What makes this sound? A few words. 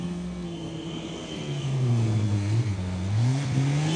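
car engine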